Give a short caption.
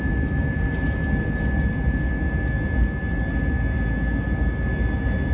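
Airbus A320's jet engines at takeoff thrust, heard from inside the cabin: a loud, steady rumble with a high engine whine on top as the airliner rolls down the runway toward lift-off.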